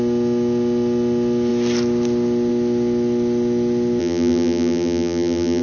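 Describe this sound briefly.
Steady electrical hum made of several steady pitches that holds without change, with a few scattered sharp clicks.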